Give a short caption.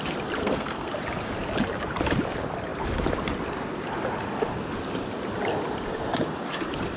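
Steady rush of the Kenai River's current flowing past, with a few sharp clicks from the rod and reel being handled.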